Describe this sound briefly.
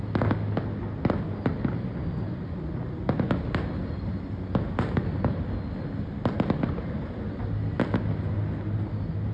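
Aerial fireworks display.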